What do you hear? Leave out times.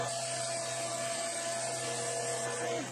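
Metal lathe turning down a motorcycle front axle: a steady whine with a rushing noise as the tool cuts.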